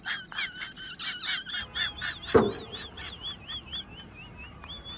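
Rapid, high bird chirping, several short rising-and-falling chirps a second, thinning out and growing fainter in the second half. A single sharp knock sounds about two and a half seconds in.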